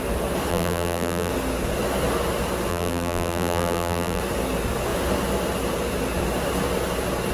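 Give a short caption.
Concept2 SkiErg's air-resistance flywheel fan spinning under repeated pulls: a steady whir of rushing air.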